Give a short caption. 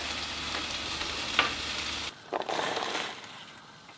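Chef's knife slicing green beans on a plastic cutting board.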